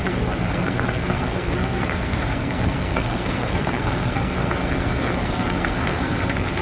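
Pot of fruit in cinnamon-leaf sugar syrup boiling uncovered on the stove, a steady bubbling simmer.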